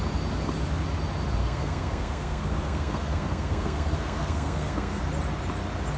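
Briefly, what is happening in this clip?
Steady low rumble of outdoor background noise.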